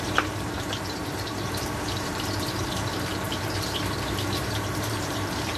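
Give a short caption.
Marinated pork strips frying in hot oil in a steel wok: a steady sizzle with fine crackling, broken by a few sharp clicks.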